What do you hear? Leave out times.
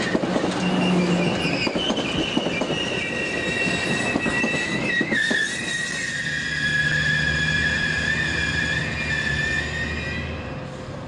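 Metra commuter train of stainless-steel bilevel cars passing close by.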